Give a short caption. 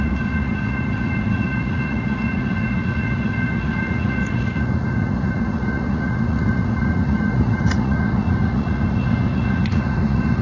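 BNSF train's diesel locomotives approaching, a low steady rumble that slowly grows louder, with a few thin steady high-pitched tones above it.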